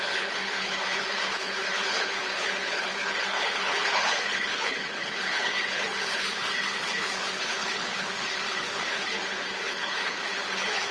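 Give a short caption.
Coal train hopper cars rolling past at trackside.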